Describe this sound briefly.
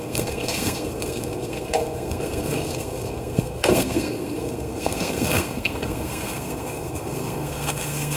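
Handling noises as rubber spark plug wire boots are worked by gloved hands onto the ignition coil and spark plugs: soft rustling and rubbing with a few sharp clicks scattered through.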